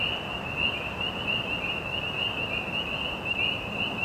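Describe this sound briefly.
Outdoor nature ambience.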